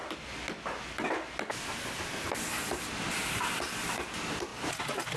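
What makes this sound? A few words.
shop tools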